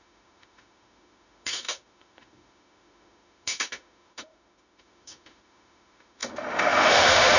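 Side cutters snap twice at the metal body of a small toggle switch, with a few softer clicks after. Near the end a small bench power tool starts and runs steadily and loudly.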